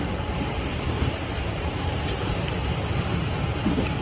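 Kintetsu electric train running along the track, heard from inside the front car: a steady rumble of wheels on rail and running gear.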